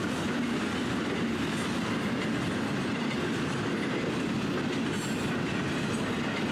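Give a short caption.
Double-stack intermodal freight cars rolling past at close range: a loud, steady rumble and rattle of steel wheels on the rails that holds even throughout.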